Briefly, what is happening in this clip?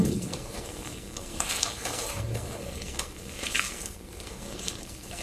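Hands mixing and squishing a mashed jackfruit and gram-flour mixture in a steel bowl.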